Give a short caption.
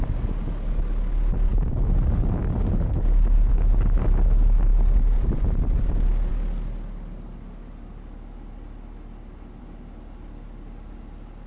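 Ruud Endeavor heat pump outdoor unit running, its compressor and condenser fan giving a steady hum.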